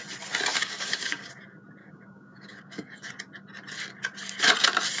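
Card stock rustling and scraping as a small paper box is folded and its glued sides are pressed together by hand. It comes in two spells, with a quieter pause and a single light click in between.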